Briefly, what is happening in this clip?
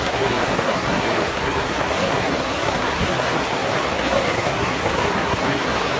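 Ultrasonic cleaner tank running with a French horn in the bath: a loud, steady hiss from the cleaning solution that never breaks.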